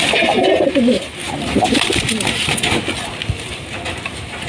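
Giribaz high-flyer pigeons cooing in the loft, a low rolling coo in the first second or so, with a few sharp clicks about two seconds in.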